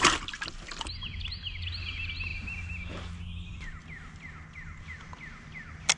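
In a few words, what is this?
water splash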